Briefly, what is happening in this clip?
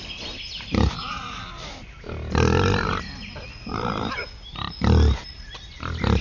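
Wild boar and piglets grunting.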